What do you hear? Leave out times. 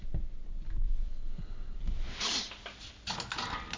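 Handling noise as the camera is picked up and moved on a workbench.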